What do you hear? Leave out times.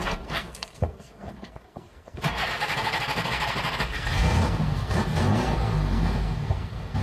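A car door shuts with a thump.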